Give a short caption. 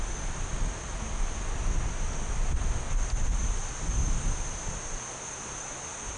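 Outdoor garden ambience: a steady high-pitched insect drone over wind rumbling on the microphone.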